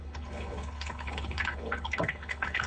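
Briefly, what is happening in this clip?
Old engine oil siphoned out of a Yanmar diesel, dripping and spattering irregularly into the plastic tank of a hand-pumped oil change pump.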